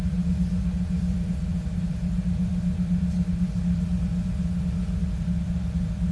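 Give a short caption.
Low, steady sound-design drone from a horror film score, a deep rumbling hum held unchanged with a faint ringing tone above it.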